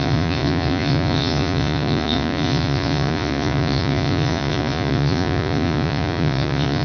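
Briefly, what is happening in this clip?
Hot oil in a kadai sizzling as lumps of cabbage-fritter batter are dropped in by hand, over a steady low hum.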